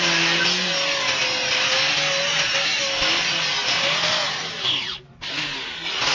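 Electric angle grinder working on stainless steel railing tube: a steady hissing grind over a motor whine that wavers in pitch. It cuts out for a moment about five seconds in, then carries on.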